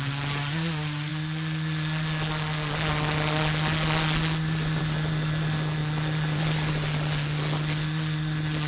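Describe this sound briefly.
Brushless motors (LD Power MT 4010-475KV) and 13 x 5.5-inch carbon propellers of a GF 680 multirotor drone humming steadily, heard from the camera on board.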